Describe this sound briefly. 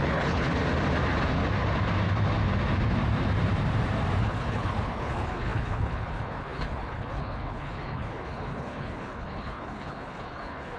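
Airbus A310 twin-engine jet at high power on the runway, most likely during its takeoff roll.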